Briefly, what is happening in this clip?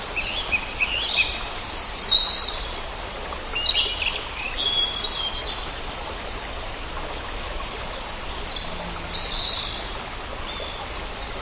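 Birds chirping and calling on and off among trees, over a steady hiss of outdoor background noise.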